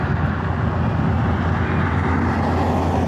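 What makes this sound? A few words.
vehicle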